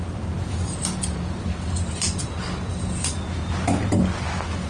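Steel grooming shears snipping the hair around a Maltese's foot: a handful of short, separate snips about a second apart.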